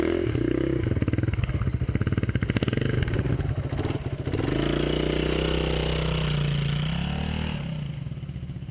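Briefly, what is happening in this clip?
Enduro dirt bike engine revving up and down as it climbs a rough forest trail.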